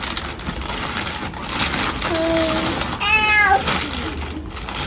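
Clear plastic wrapping crinkling as hands grip and pull at it. Two short high-pitched cries sound over it about two and three seconds in, the second one louder.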